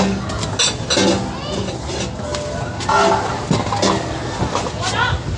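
A metal spoon clinking against a glass bowl as food in it is stirred and scooped, with sharp clinks about half a second in and again about three and a half seconds in.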